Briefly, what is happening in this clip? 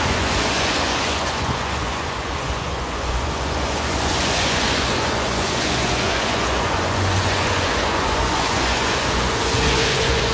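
Steady road traffic.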